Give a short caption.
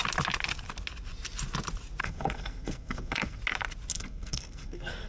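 Loose stones and rubble clinking and clattering as they are pulled aside by hand, in irregular clusters of sharp clicks and knocks with short pauses between.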